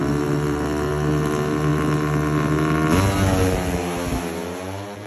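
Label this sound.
motorcycle engine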